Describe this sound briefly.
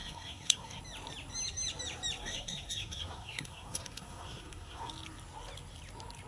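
A bird calling in the background.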